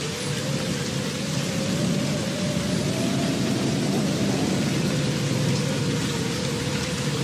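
Ambient soundtrack of steady rumbling noise like rain and distant thunder, with one sustained tone that wavers slowly in pitch and swells a little in the middle.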